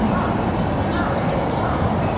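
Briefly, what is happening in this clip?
Outdoor ambience.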